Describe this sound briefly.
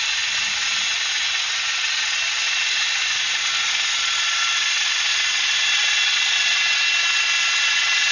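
Underwater sound of a passing sailboat's engine and propeller picked up by a hydrophone: a steady mechanical whine of several fixed tones over a hiss, slowly growing louder.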